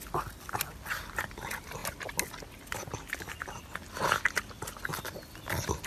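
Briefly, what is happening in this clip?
A pug sniffing and snuffling close to the ground, with short clicks of its mouth as it chews a blade of grass, in irregular bursts.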